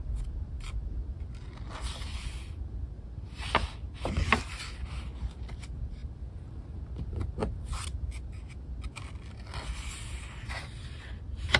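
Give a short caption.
Paper pages of a small Pentalic sketchbook being turned and smoothed by hand.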